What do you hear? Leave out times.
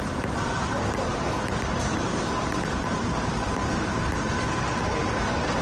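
Steady background hum and rumble of a large busy space, with faint steady tones and a dozen or so sharp clicks and taps scattered irregularly through it.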